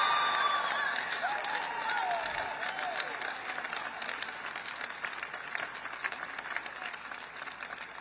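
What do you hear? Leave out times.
Audience applauding and cheering.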